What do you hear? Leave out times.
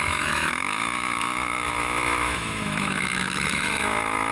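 KTM motocross bike engine heard from a helmet-mounted camera, revving hard as the rider works through the gears. The pitch climbs and drops several times.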